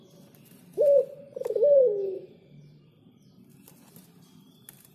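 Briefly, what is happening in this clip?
Dove cooing.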